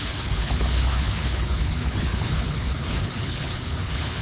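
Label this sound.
background noise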